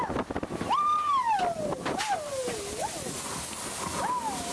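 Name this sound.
human voice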